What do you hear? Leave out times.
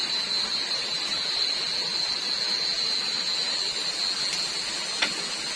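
Night forest ambience: a steady high-pitched insect chorus over the even rush of flowing stream water.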